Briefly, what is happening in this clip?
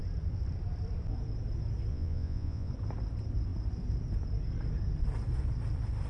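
Insects chirring in one steady, high-pitched drone, with a low rumble underneath.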